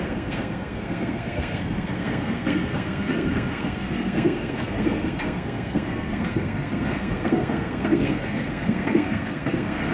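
Pakistan Railways passenger coaches rolling past along the platform as the train arrives, with a steady rumble and a rhythmic clatter of the wheels over the rail joints.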